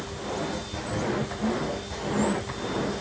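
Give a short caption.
Numatic Henry HVR200-12 vacuum cleaner running on its low power setting, its plain suction floor tool pushed back and forth over carpet.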